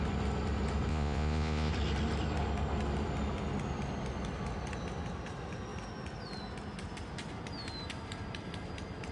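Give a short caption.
EMD diesel locomotives led by a GP35 rumbling past at low speed, with a faint high whine slowly falling in pitch. After a cut, the locomotive horn sounds four blasts, the third one short, in the long-long-short-long pattern of a grade-crossing signal.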